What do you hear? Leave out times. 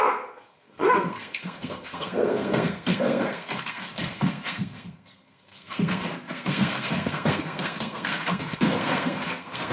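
Large dog barking.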